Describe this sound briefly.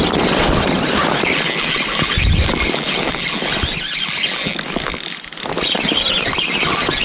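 Spinning reel working under the pull of a hooked fish: a fast, rough run of clicking and whirring from the reel's drag and gears as line goes out and is wound back in.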